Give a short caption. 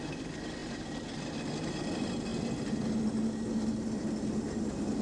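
Steam traction engines on the move.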